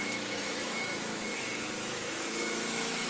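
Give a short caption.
Gasoline walk-behind lawn mower engine running steadily while mowing grass, its pitch wavering slightly.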